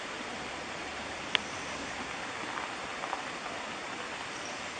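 Steady rushing outdoor hiss, with one sharp click about one and a half seconds in and two faint ticks a little later.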